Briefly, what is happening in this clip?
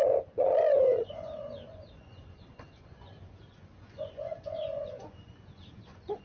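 Spotted dove (tekukur) cooing over and over.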